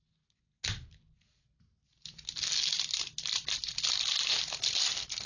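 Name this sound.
card pack wrapper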